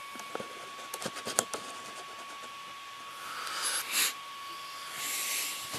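Camera handling noise: a few light clicks and knocks as the camera is set down, then two soft rustles, over a steady faint high-pitched tone.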